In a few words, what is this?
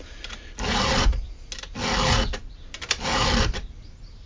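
chainsaw file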